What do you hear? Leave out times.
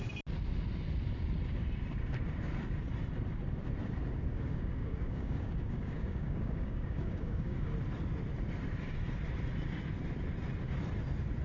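Steady rush of wind buffeting the microphone, mixed with road and engine noise from riding through city traffic.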